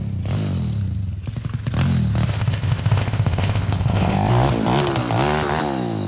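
A pit bike's small single-cylinder four-stroke engine revs hard under load as it climbs a steep dirt hill. It gets louder about one and a half seconds in, then the revs rise and fall several times near the end. Scattered clattering runs through it.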